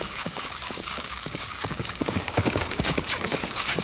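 Electric walking toy horse making a clip-clop of hoofbeats as it walks. A few short, loud hissing bursts come about three seconds in and again near the end.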